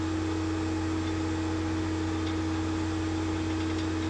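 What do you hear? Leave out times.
RAID drill rig running steadily as its auger turns down into the snow, a constant mechanical hum.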